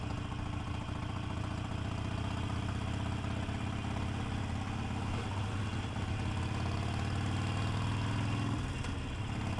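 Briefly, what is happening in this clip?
Motorcycle engine running as the bike is ridden.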